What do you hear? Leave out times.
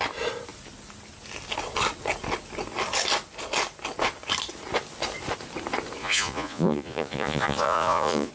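Close-miked eating: crunchy bites and chewing with wet mouth sounds, in quick irregular bursts.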